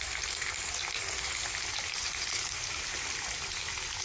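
Masala-coated fish pieces deep-frying in a kadai of hot oil over a low flame: a steady sizzle scattered with small crackles and pops.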